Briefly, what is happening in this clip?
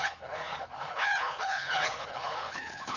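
A flock of domestic geese honking loudly, many calls overlapping.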